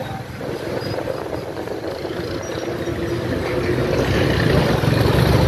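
A motor vehicle engine running on the move along a road: a low, pulsing rumble that grows louder toward the end.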